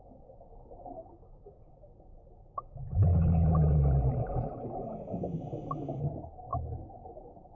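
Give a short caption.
Scuba diver breathing through a regulator underwater.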